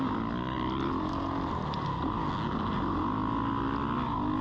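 Dirt bike engine revving up and down as it is ridden around a motocross track, its pitch rising and falling several times.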